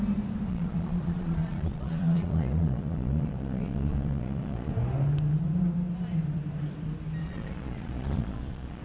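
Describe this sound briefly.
Road traffic.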